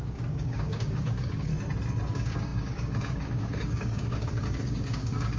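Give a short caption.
A steady low mechanical hum, like machinery running, with faint scattered clicks over it.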